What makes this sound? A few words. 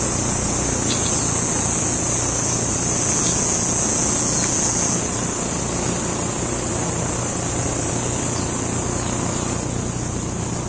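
insect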